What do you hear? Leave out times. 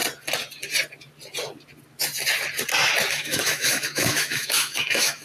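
Gloves being pulled on and worked over the hands.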